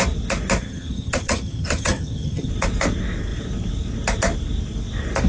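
Push buttons under the Sany SY35U mini excavator's cab display monitor clicking as they are pressed: about a dozen quiet, sharp clicks at uneven spacing.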